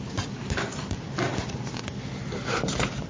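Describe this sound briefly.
Handling noise from turning a book page: paper rustling with a handful of light taps and knocks, scattered and irregular.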